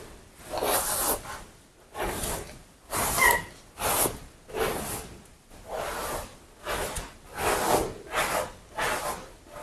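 A hairbrush drawn through damp hair, about a dozen faint swishing strokes at roughly one a second.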